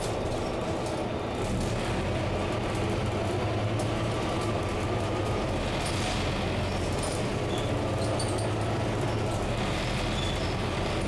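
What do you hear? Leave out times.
Scania K230UB double-decker bus heard from inside while driving: its engine and road noise run steadily, with a faint whine that slowly slides in pitch. Scattered light high ticks sound over it.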